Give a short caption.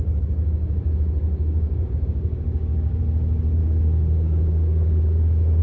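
Alstom Coradia LINT 41 diesel railcar's engines running while the train stands at the platform: a loud, steady deep drone with a faint high whine.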